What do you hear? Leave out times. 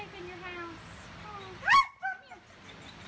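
Dogs whining and yelping in short pitched calls that bend in pitch.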